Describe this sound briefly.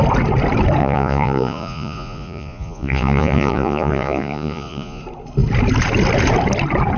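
Scuba diver breathing through a regulator underwater.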